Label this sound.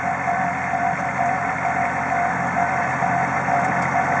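tractor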